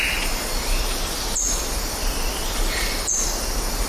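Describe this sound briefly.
Mixed chorus of New Guinea forest birds.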